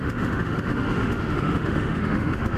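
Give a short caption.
Honda CG 150 Fan's single-cylinder four-stroke engine running steadily while cruising, with wind noise rushing over the microphone.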